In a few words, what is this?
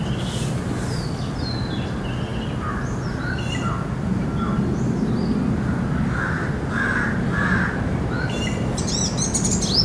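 babbler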